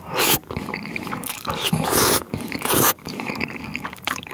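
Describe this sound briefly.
A person eating oven-baked spaghetti with several loud slurps of the noodles, with quieter chewing between them.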